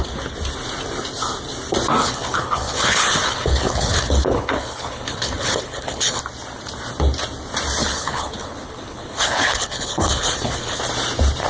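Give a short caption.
Two English Mastiff puppies play-fighting on a wooden floor: bodies and paws scuffling on the boards and a dog bed, with dog noises and a scatter of sharp knocks.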